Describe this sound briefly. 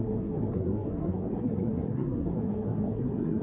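Steady cabin rumble of a jet airliner in cruise, heard inside the cabin: the even roar of engines and rushing air, deep and unchanging, with a faint steady hum.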